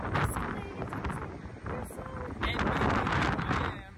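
Strong gusting wind buffeting the microphone, a loud uneven rumble that swells and dips and is loudest about three seconds in.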